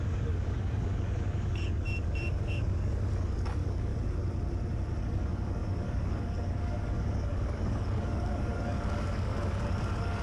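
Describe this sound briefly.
Motorcycle engine running at low speed in slow traffic, a steady heavy low rumble.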